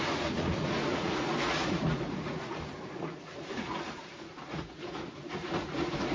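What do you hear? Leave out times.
Granulated sugar pouring from a paper sack into a large plastic tank of warm water.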